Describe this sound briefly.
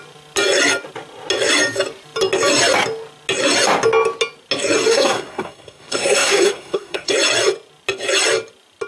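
A big flat file rasping stroke after stroke across a steel crankshaft journal, hand-filing away the ridge worn in where the bearing ran.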